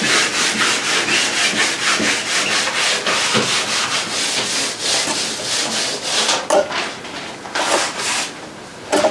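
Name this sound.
putty smoothing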